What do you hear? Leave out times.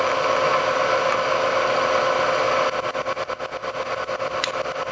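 Vertical milling machine switching on and running steadily with a reamer in the spindle, opening up a bolt hole in a five-layer MLS steel head gasket held in an aluminium fixture.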